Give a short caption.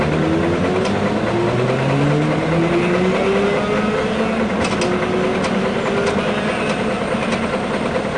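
Scania CN113CLL city bus running and pulling away, heard from on board, its engine note climbing in pitch several times as it gathers speed.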